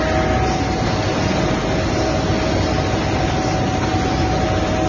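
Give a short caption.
Stop-cylinder screen printing line with its auto powder applicator and powder dryer running: a steady, fan-like rush with a constant whine.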